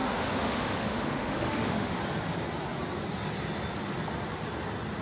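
Steady outdoor town ambience: an even low rumble of distant road traffic, with no distinct events.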